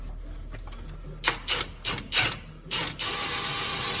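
Cordless impact wrench spinning the forcing screw of a ball joint press: a few short trigger bursts, then a steady run of just over a second with a high motor whine, driving the screw down to press out the ball joint.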